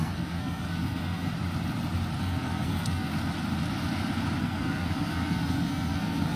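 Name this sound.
combine harvester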